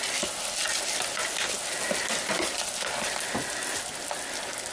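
A black plastic spoon stirring rice into chicken broth and vegetables in a slow cooker crock: a soft wet swishing with light, irregular clicks and scrapes of the spoon against the pot.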